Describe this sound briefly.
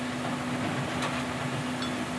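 A few metal clinks and knocks as a tapered roller bearing is set down into a wheel loader's wheel hub.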